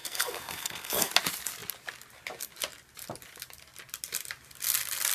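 Paper and plastic packaging crinkling and rustling as it is handled, with scattered sharp clicks. The rustling gets denser and louder near the end.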